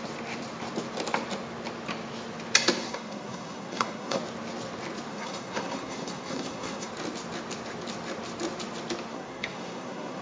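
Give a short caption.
Irregular light clicks and ticks of a hand screwdriver turning screws into a radiator mount on a metal PC case.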